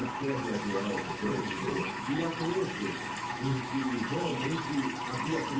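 Aquarium water splashing and trickling at the surface, with muffled voices in the background.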